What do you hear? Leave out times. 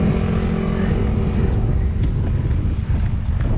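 Wind buffeting the microphone of a road bike's handlebar camera while riding, with tyre noise on asphalt.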